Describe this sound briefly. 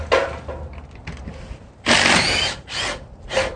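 Handling noise: irregular rustles and knocks as someone moves about and handles tools close to the microphone.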